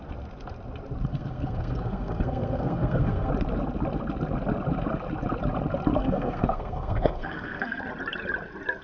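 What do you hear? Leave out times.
Scuba diver breathing through a regulator underwater: long stretches of gurgling exhaust bubbles alternating with three short hissing inhales.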